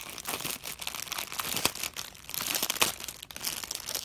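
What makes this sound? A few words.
plastic wrapping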